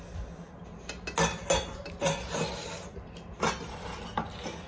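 Stainless-steel bowl knocking and clinking against a steel plate as curry is tipped and scraped out of it. The two loudest knocks come close together about a second in, followed by several lighter clinks.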